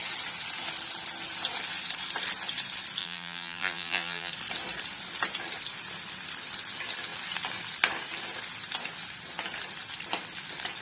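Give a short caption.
Chopped onions with cumin sizzling in hot oil in a kadhai, being sautéed, with a steel spoon now and then clicking and scraping against the pan as they are stirred. The sizzle slowly gets quieter.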